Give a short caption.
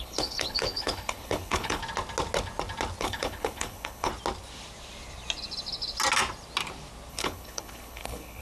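Steel fork and knife cutting through a toasted sandwich on a wooden cutting board: crisp crunching of the crust with scattered clinks and taps of cutlery on the wood. There are a few sharp knocks as the uneven board wobbles on the table. Birds chirp faintly in the background.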